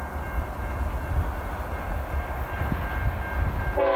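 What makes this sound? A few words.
train horn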